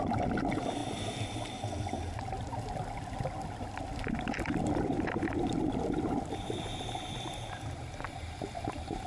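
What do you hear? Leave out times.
Scuba diver breathing through a regulator at a slow, even rate: a short hiss on each inhale and a longer bubbling rumble on each exhale, about five breaths in all.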